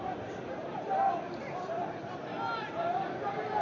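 Football stadium crowd noise: a steady hum of many voices, with scattered individual shouts rising above it.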